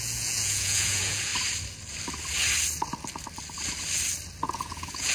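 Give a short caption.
Dry palm fronds swept over a concrete court.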